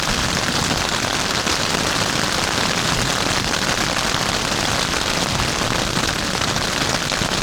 Soundscapes > Nature
Desolation Wilderness - Rain and Thunder - In Tent
Rain and thunder while backpacking in Desolation Wilderness, near Lake Tahoe. This is recorded from underneath our tent, around midnight.
Rain, Thunderstorm, Wilderness, Storm, Weather, Lightning, Thunder